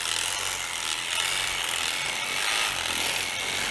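Handheld electric brisket saw running steadily as it cuts through a bison's sternum, splitting the breastbone.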